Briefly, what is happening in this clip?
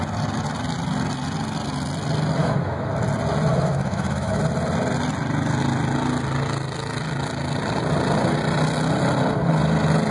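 Demolition derby cars' engines running and revving as they drive around a dirt arena. The engines give a steady drone that swells and dips a few times.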